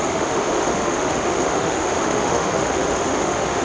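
Steady even outdoor hiss with a thin, continuous high insect trill.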